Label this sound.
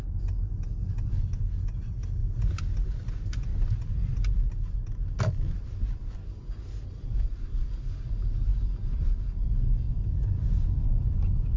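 car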